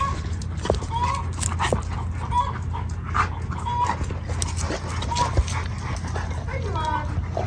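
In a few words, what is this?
dog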